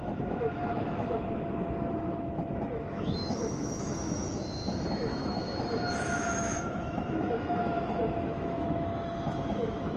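Deutsche Bahn ICE 3 high-speed electric train moving past along the platform: a steady running noise with a constant electric hum and a regular patter of wheel clicks. Brief high-pitched squeals from the wheels or brakes come about 3.5 seconds in and again about 6.5 seconds in.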